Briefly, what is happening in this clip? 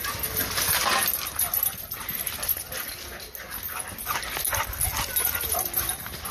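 Two dogs playing and chasing each other.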